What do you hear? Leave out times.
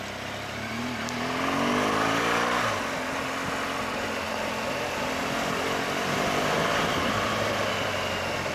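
BMW R1200GS Adventure's boxer-twin engine running on a mountain descent, its revs rising and falling several times with the throttle and gear changes.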